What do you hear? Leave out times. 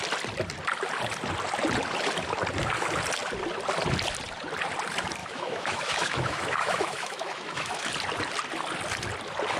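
Lake water lapping and splashing against the hull of a moving kayak, right at the waterline next to the microphone: an uneven run of small splashes and slaps.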